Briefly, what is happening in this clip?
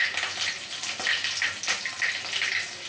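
Whole spices and red chilli crackling and sizzling in hot oil in an aluminium kadhai: the tempering (tadka) stage of cooking.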